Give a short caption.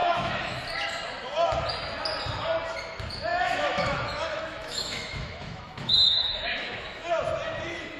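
Basketball game in a gymnasium: a basketball dribbling on the hardwood floor among the shouts and chatter of players and spectators, echoing in the hall.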